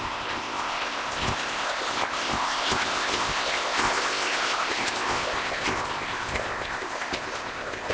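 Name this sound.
stream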